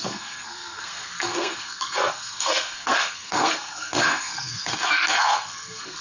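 A metal utensil clinks and scrapes against a pan about ten times in quick succession over a steady sizzle of food frying in the pan.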